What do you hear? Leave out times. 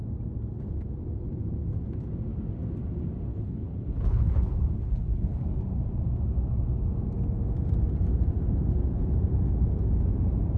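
Cabin noise of an Airbus A350-900 airliner landing: a steady rush on final approach.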